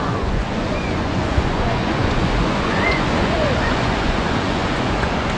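Surf washing onto a sandy beach: a steady, even rush of waves, with faint distant voices.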